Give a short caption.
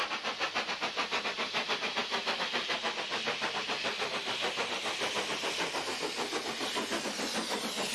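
S&DJR 7F 2-8-0 steam locomotive No. 53809 running toward and past under steam.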